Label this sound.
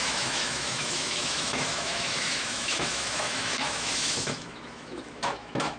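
kitchen sink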